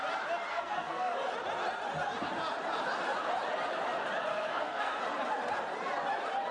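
Studio audience laughing, a long unbroken wave of laughter that holds steady throughout.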